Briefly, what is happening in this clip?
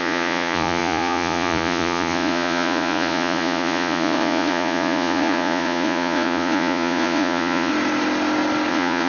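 Mercury outboard motor running at speed, a steady droning hum under a loud rush of wind and water. The engine's pitch jumps abruptly a few times.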